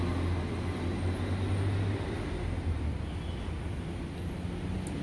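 Street traffic noise, with a steady low engine hum in the first two seconds or so that then fades.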